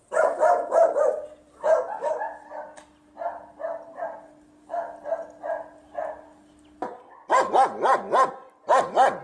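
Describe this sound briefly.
A dog barking repeatedly in quick runs.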